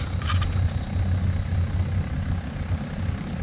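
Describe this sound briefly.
Steady low wind rumble on the microphone.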